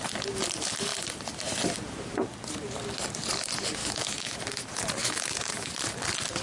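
Clear plastic bag crinkling and rustling in the hands, with irregular crackles throughout, as a hard plastic coin slab is slid out of it.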